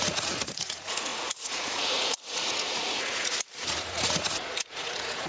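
Loquat branches and leaves rustling and crackling as bunches of fruit are cut from the tree and handled into a wicker basket, with occasional sharp clicks. The sound breaks off suddenly several times.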